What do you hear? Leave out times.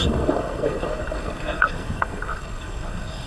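A scuba diver breathing slowly through an open-circuit regulator underwater.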